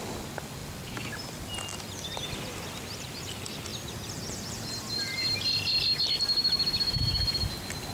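Outdoor pond-side ambience with a bird singing: scattered high chirps, then a fast, high trill, the loudest sound, from about four and a half to seven seconds in.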